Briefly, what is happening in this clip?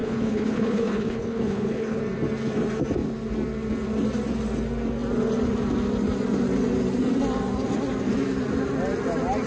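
Honeybees buzzing steadily around an opened hive and a comb frame lifted out for inspection.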